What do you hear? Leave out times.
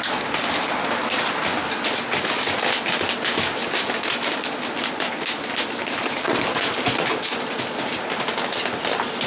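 Newspaper rustling and crinkling in irregular, crisp bursts as rough collie puppies walk, paw and chew a towel on it.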